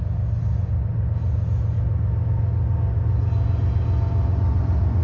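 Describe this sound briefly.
A freight train's lead BNSF GE diesel-electric locomotives running as they approach and pass, a deep engine drone that grows steadily louder.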